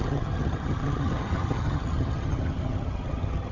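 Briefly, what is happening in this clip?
BMW R 1250 GS boxer-twin engine running on the move, with steady wind rush on the microphone.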